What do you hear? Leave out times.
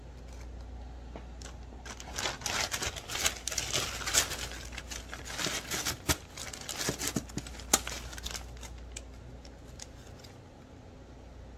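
Hands handling powdery ice, a plastic zip-top bag and a plastic tub: crinkling plastic and quick light clicks of ice.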